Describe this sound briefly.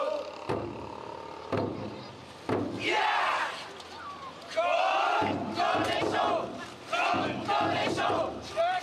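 Men of the Kokkodesho drum-float team shouting together.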